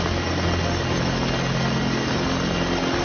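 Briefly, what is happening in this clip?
Sikorsky S-64 Air-Crane heavy-lift helicopter hovering: a steady, even drone of rotor and turbines with several low humming tones.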